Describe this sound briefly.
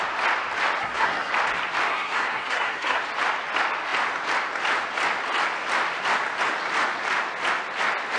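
Large audience applauding steadily, many people clapping at once.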